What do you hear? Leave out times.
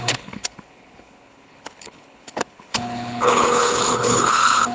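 Taig micro lathe running with a steady motor hum while a cutting tool feeds into a spinning brass rod, giving bursts of rough scraping.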